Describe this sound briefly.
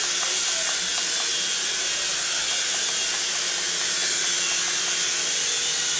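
Two-channel radio-controlled toy helicopter in flight, its small electric motors and rotors giving a steady whirring hiss.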